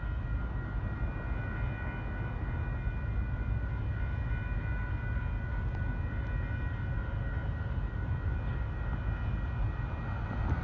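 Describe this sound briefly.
Railroad grade-crossing warning bell ringing steadily.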